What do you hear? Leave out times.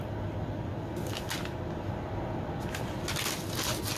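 A folded paper leaflet being handled and unfolded.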